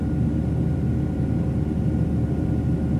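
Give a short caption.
Steady cabin drone of a Boeing 737 climbing after takeoff, its jet engines and the rushing air heard from inside the cabin. A low, even rumble carries a few faint steady tones.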